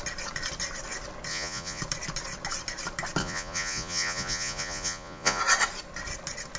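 A spoon stirring a thickening cheese sauce in a small saucepan, scraping and clicking rapidly and unevenly against the pan.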